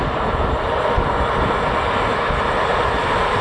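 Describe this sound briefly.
East German V100-class diesel-hydraulic locomotive approaching with a train, its engine rumble growing steadily louder.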